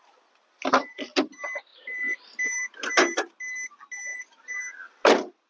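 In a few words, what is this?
car chime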